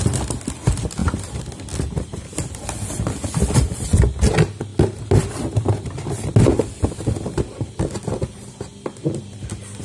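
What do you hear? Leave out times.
Small plastic toy playset pieces being handled: irregular light clicks, taps and rustles.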